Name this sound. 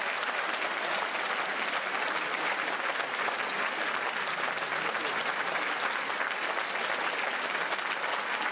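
applause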